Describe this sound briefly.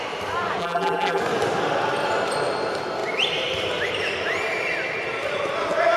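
Handball bouncing on a gym court during play, with voices shouting in a large echoing hall.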